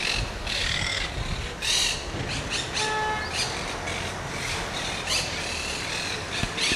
Soundscapes > Urban
20251118 Lanzarote HajraAllisonEsmeralda
Ambience, SoundMap, Urban